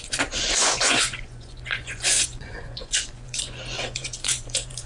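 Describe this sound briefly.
Close-miked chewing and crunching of boiled crawfish in short, irregular bites.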